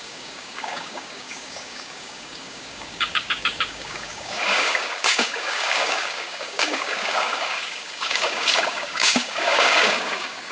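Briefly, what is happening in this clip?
Shallow river water rushing and splashing around people wading in it, with scattered splashes.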